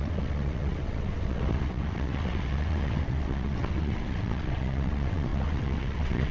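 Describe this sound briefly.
Wind buffeting the microphone over the low road and engine rumble of a moving Renault Oroch 2.0 pickup.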